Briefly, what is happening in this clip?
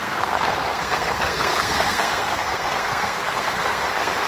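Ocean surf breaking and foamy wash running up the sand at the water's edge: a steady rushing hiss that gets choppier.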